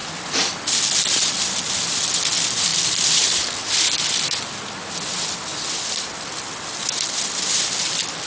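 Small dry twigs and grass rustling and crackling as they are gathered and laid by hand, in uneven spells with a few sharp clicks.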